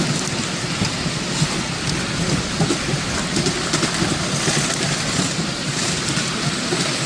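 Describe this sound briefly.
Miniature railway passenger train running along the track, heard from a riding car.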